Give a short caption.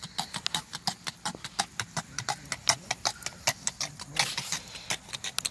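Hoofbeats of a Tennessee Walking Horse on a paved road, a quick, even run of sharp clicks from its four-beat running walk.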